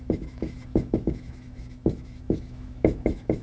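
Dry-erase marker writing on a whiteboard: a quick, irregular series of short strokes and taps as the letters are printed.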